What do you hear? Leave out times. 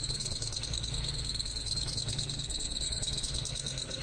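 Daihatsu Charade G100's three-cylinder engine running with a loud, steady high-pitched squeal over it that wavers slightly in pitch.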